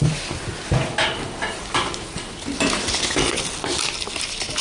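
Boer goats crowding close on straw bedding: irregular rustling with scattered clicks and knocks from their hooves and mouths as one nibbles at a paper card.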